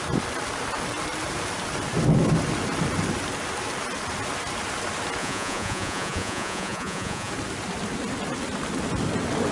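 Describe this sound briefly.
Steady heavy rain with thunder.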